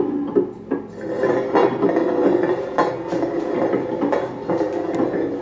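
Several glass and stainless steel pot lids spinning and wobbling on a wooden surface, their rims and knobs rattling and ringing against the wood. Scattered clicks at first, thickening into a continuous rattle about a second in.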